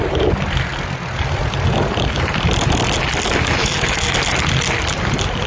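Wind rushing over the microphone while riding along wet asphalt, with a steady low rumble and tyre hiss off the wet surface that grows louder for a couple of seconds midway.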